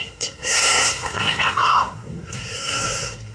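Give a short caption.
A towel soaked in hot water being wrung out by hand, with water faintly dripping and trickling off it in two spells.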